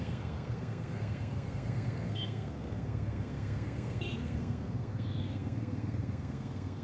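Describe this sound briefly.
Road traffic passing close by: a heavy truck and motorcycles with a steady engine rumble, and short horn beeps several times.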